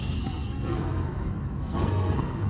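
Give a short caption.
Squash rally.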